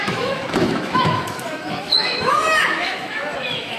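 Basketball being dribbled on a hardwood gym floor, a few sharp bounces, with players and spectators calling out in the large, echoing gym.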